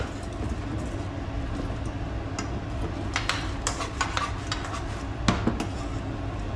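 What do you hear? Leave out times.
Cooking utensils clicking, knocking and scraping against a non-stick frying pan as fried jewfish (mulloway) pieces are turned and coated in a thick caramelised honey sauce. The clicks are irregular, with a few louder knocks, over a steady low hum.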